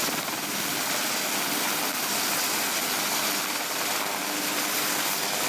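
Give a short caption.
Military helicopter turbine and rotor noise in several clips that cut abruptly from one to the next.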